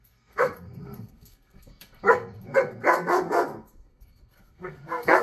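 Dogs barking indoors in short, sharp barks: a single bark, then another, then a quick run of about four, then two more near the end.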